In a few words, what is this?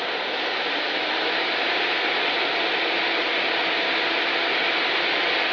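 telehandler engine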